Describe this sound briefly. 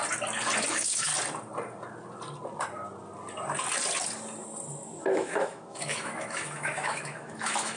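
Laundry being rinsed by hand in plastic tubs of soapy water: clothes sloshed, lifted and wrung.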